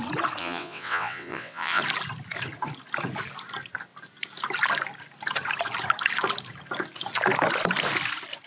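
Kayak paddle strokes through calm creek water: repeated splashing and dripping from the paddle blades, surging every second or two, with water sloshing close against the plastic hull.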